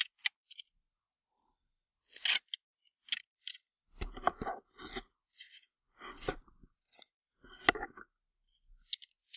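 Footsteps crunching on hard-packed snow: a few uneven steps, with small clicks and knocks between them.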